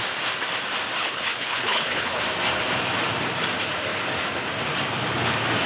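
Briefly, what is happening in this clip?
Union Pacific double-stack container train's well cars rolling steadily past: the steady running noise of steel wheels on rail, with clicking over the rail joints and now and then a brief high wheel squeal.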